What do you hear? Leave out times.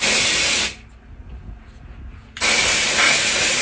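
Aerosol can of temporary coloured hair spray spraying in three bursts.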